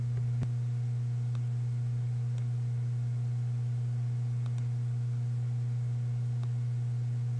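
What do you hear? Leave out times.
Steady low electrical hum on the recording.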